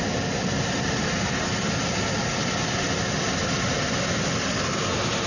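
Hot-air balloon's propane burner firing into the envelope: a loud, steady roar.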